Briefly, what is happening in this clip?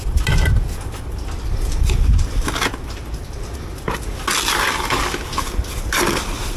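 Steel pointing trowel scraping and clinking against brick and wet mortar in scattered strokes.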